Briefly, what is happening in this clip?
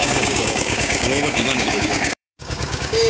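An engine running steadily with a fast, even beat.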